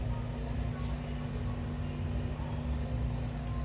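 A steady low rumble with a constant hum underneath, unchanging throughout.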